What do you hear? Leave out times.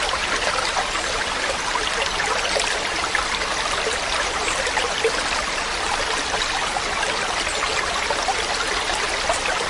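Bamboo water fountain trickling and splashing steadily, with small irregular drips and splashes in the flow.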